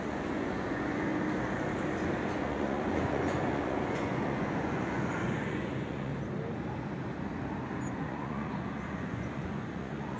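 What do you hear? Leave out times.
Busy city street din: steady traffic noise mixed with background voices.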